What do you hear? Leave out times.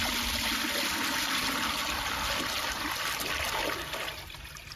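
Water poured from a steel pail into a large aluminium cooking pot.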